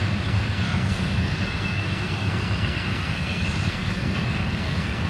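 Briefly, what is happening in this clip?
Loaded double-stack intermodal well cars rolling past at speed: a steady, even rumble of steel wheels on the rails, with a faint high squeal now and then.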